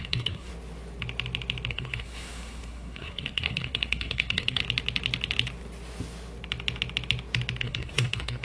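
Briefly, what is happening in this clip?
Gerald65 custom mechanical keyboard with an acrylic case and plate and lubed linear switches (Tecsee Blue Velvet on the alphas, Gateron Red Ink V2 on the modifiers), with the board sitting on a bare desk.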